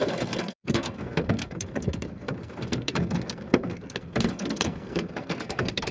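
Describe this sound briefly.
Torrential rain and hail falling, a dense, steady crackle of many small hits on surfaces.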